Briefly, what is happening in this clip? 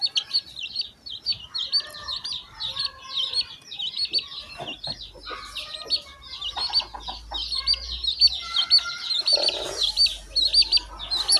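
Chickens clucking now and then over a continuous, rapid, high-pitched chirping.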